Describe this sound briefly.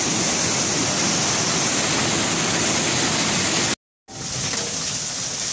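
Rushing creek water pouring over rocks.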